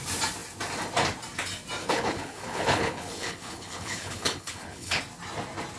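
A spatula and frying pan clinking and scraping: scattered light knocks and clicks of utensils against the pan while an omelet is being worked in it.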